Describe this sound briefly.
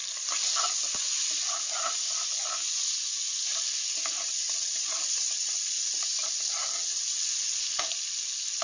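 Chopped onions sizzling in pork drippings in a Dutch oven while a utensil stirs them, with repeated short stirring strokes through the steady sizzle.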